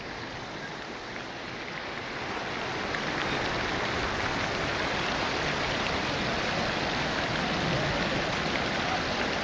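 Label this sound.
floodwater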